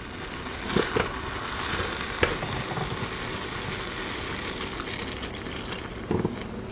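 Water poured from a plastic bottle into a mini rice cooker pot of hot, thick lentil soup: a steady trickle and splash starting about half a second in, with a few light clicks and knocks.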